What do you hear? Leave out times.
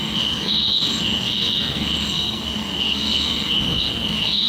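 Crickets chirping in a steady, pulsing high trill, with a faint low hum beneath.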